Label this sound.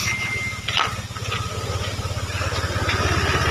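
engine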